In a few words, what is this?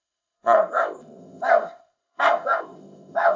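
dog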